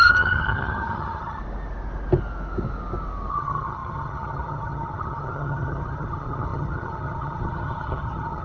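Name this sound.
siren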